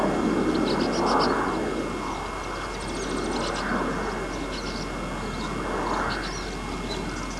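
Distant engine noise swelling and fading in slow waves, with faint, high bird chirps in short quick runs over the top.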